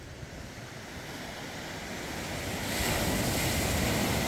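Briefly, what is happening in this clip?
Sea surf washing below the cliffs, with wind on the microphone.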